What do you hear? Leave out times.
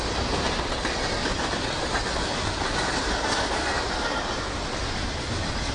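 Freight cars of a long mixed freight train rolling past close by: a steady, loud rumble of steel wheels on rail that holds even throughout.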